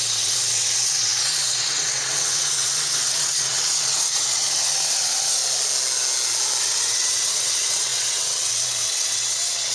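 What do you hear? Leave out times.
Hot farm class pulling tractor's diesel engine running at full throttle under load as it drags the sled, with a high, steady whine above the engine note.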